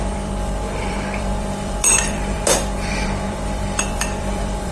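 Light clinks of a drinking glass being handled and tapped as flour is tipped from it into a mixing bowl of batter: a sharp clink about two seconds in, another shortly after, and a few lighter taps near the end.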